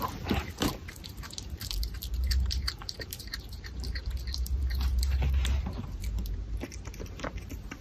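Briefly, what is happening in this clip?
Pomeranian chewing and gnawing a raw pork backbone: irregular crunches and clicks of its teeth on the bone.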